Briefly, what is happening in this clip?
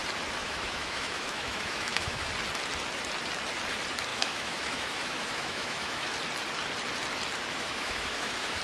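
Steady rain falling: an even hiss with a few sharper drop ticks now and then.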